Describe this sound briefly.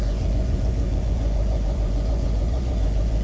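1979 Ford F-150's 351M V8, with headers and dual stainless exhaust, idling with a steady low exhaust rumble.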